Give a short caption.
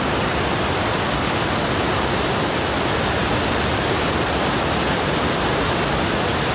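Shallow mountain river rushing over low stone weirs: a steady, even rush of water.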